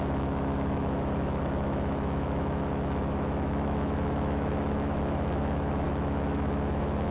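FB 122 paramotor engine running steadily at cruise power in flight, a loud, even drone with its propeller, heard close up.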